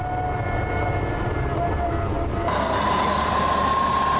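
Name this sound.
armored vehicle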